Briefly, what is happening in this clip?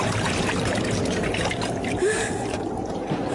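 Water poured from a small brass pot, splashing and trickling onto a brass plate.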